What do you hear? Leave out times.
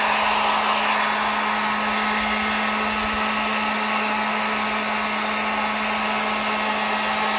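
Electric heat gun blowing steadily: a constant rush of air over a steady low motor hum.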